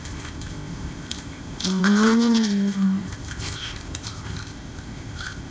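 A girl eating a doughnut, with faint chewing clicks. About one and a half seconds in she gives a single closed-mouth "mmm" hum of enjoyment that rises and then falls in pitch.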